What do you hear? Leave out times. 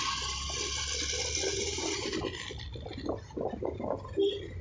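Wind buffeting the microphone of a motorcycle moving through city traffic, over the low rumble of the engine and road, rising and falling unevenly.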